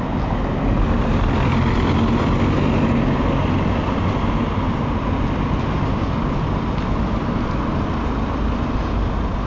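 Road traffic on a city street: cars and a pickup towing a trailer drive past, giving a steady wash of tyre and engine noise. The noise swells about one and a half seconds in.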